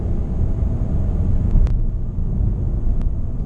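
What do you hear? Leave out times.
Ford Mondeo ST220 heard from inside the cabin while cruising: a steady low rumble of road and tyre noise, with the 3.0 V6 running quietly under light load.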